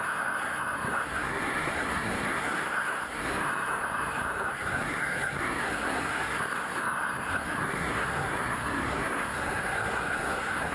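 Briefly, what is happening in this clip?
The model plane's motor and propeller give a steady whine under heavy wind rush on the onboard camera's microphone during low, fast flight, the whine drifting slowly lower.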